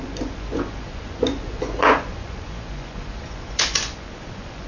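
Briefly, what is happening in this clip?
Scattered clicks and light knocks of the plastic and metal parts of a Heljan O gauge Class 45 motor bogie being handled and set down on the bench.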